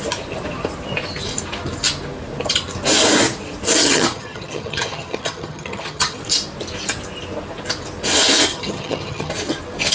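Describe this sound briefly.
Noodles being slurped in several loud bursts, with short light clicks of chopsticks against a metal bowl between them.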